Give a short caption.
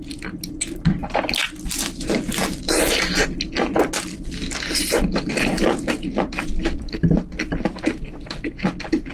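Close-miked crunching bites into Korean soy-sauce fried chicken and chewing, the crisp coating crackling in many quick, irregular crunches.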